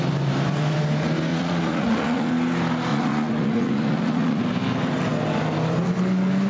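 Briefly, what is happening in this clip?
A pack of banger racing cars running hard around the oval, several engines at once, their notes rising and falling as they rev and pass.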